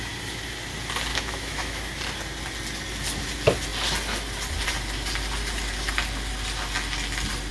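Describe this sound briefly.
Car engine running at low speed as the car turns, a steady low rumble.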